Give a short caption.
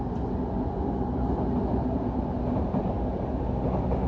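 Yokohama Municipal Subway 3000A train running at a steady speed.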